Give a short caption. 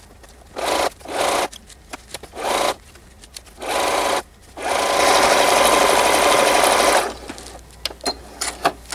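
Janome computerised sewing machine stitching a straight side seam.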